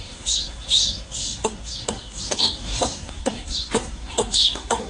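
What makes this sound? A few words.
bird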